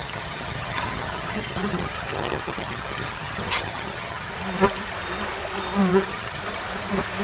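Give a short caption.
Shallow forest stream trickling, with insects buzzing close by.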